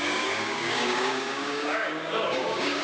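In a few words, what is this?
car engine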